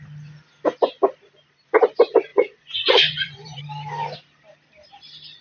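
Aseel rooster clucking: three short clucks about half a second in, a quicker run of five clucks a second later, then a longer, louder call that trails off softer.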